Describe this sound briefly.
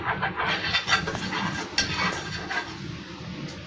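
Butter and oil sizzling in a hot nonstick pan while a metal spoon scrapes and taps across it, spreading the fat.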